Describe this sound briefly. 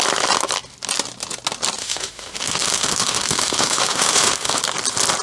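Plastic packaging crinkling and rustling as a diamond painting kit is handled: the clear plastic film over the canvas and the packet of drill bags.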